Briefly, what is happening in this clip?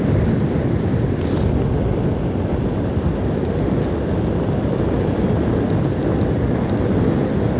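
Steady low wind rush over the microphone of a motorcycle riding at road speed, mixed with the bike's engine and road noise.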